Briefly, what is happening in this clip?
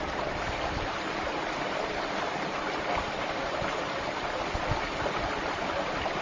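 Small rocky stream running steadily over stones, a continuous burbling trickle, with a few faint low thumps here and there.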